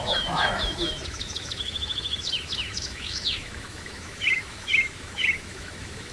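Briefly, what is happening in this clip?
Songbirds singing.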